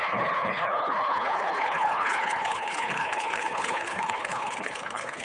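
A group of children cheering and shouting together, with one long held shout in the middle.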